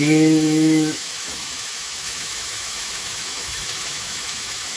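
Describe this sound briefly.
Marinated beef steak and onion slices sizzling steadily in a frying pan.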